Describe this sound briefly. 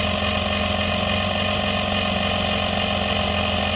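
Onboard 12-volt air compressor running steadily while it fills a truck's airbag suspension system, the pressure climbing slowly.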